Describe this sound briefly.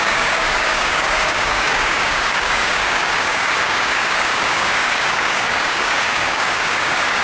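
Sustained applause from a large crowd in a concert hall.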